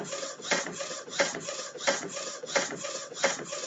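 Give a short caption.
Modified Epson WorkForce 30 inkjet printing onto a wooden board.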